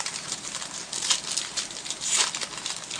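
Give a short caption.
Gold foil wrapper of a 2016 Panini Black Gold trading-card pack being crinkled and torn open by hand.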